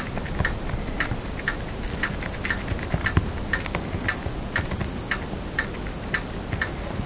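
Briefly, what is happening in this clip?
Chinese dwarf hamster nibbling a lettuce leaf: soft, irregular small clicks and crunches.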